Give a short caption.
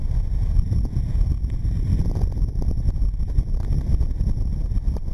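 Vehicle driving on a wet road, heard as a heavy low rumble of wind buffeting the microphone mixed with road and engine noise.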